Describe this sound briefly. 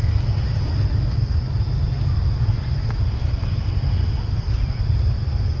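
Outdoor ambience: a steady high-pitched insect drone over a low rumble, with scattered short rustles and clicks.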